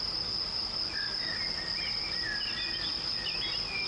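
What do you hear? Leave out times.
Meadow in spring: a continuous high-pitched insect drone runs under many birds singing at once, with short chirps and trills coming thick and fast throughout.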